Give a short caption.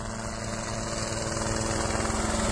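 Helicopter flying by low, its rotor and engine growing steadily louder as it approaches.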